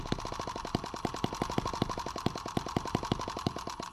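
M17B miniature single-cylinder carbureted model engine running at a low idle: a rapid, even ticking of its firing strokes and valve gear, with the ticks spacing out a little near the end. It is being idled down lower than it readily holds.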